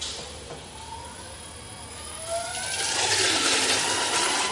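Electric motor of a liquid-soap homogenizer-mixer speeding up with a rising whine. From about three seconds in, it is joined by loud churning of the liquid in the stainless-steel tank.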